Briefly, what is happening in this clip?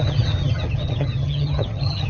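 A poultry flock calling: clucking mixed with many short, high chirps that keep up throughout.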